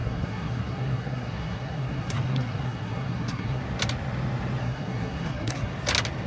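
Tractor engine running steadily, heard from inside the cab while the front loader handles a round hay bale. A few short sharp clicks come in the middle, with a louder one near the end.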